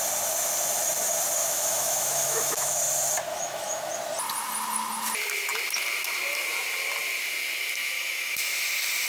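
TIG welding: a faint, steady electrical whine from the welder and arc that jumps to a different pitch a couple of times around the middle, with a single sharp click near the end.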